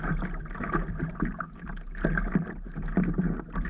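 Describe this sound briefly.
Water lapping and splashing against a stand-up paddleboard, heard close up from a camera on the board, as a continuous run of irregular small slaps and splashes.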